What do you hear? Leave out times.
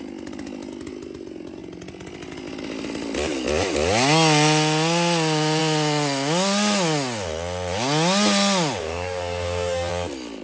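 Two-stroke chainsaw starting low.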